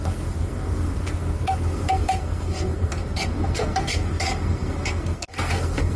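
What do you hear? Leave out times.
Metal spoon stirring food in a frying pan, clinking and scraping against the pan again and again, over a steady low rumble.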